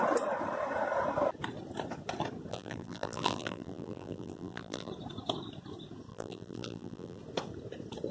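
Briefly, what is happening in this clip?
Rain falling on a nylon tarp shelter.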